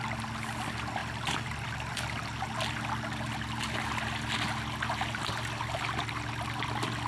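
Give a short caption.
Shallow creek water trickling steadily, with a scattering of short, sharp clicks.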